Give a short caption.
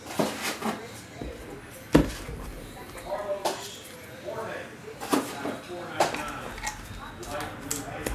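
Baseball trading cards handled by hand: a run of light clicks and slaps as cards are flipped through and set down.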